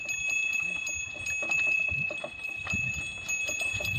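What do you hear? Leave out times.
Neck bells on a pair of bullocks ringing and jingling steadily as the team walks, pulling a wooden cart. Occasional low thumps sound underneath.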